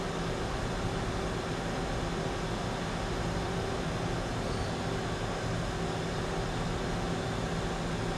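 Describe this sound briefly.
Steady machine hum of a Mazak Quick Turn 200 CNC lathe running, with a couple of steady low tones.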